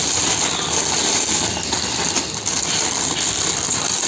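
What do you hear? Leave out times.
Plastic packaging crinkling and rustling on and off as hands open a polythene courier bag and handle a clear plastic-wrapped parcel.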